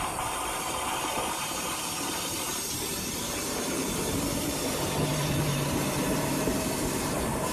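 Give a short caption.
Red electric multiple-unit local train passing close and pulling away, its wheels rumbling and rattling on the rails.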